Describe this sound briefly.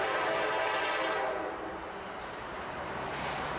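Norfolk Southern coal train's diesel locomotives approaching, the lead unit sounding its horn.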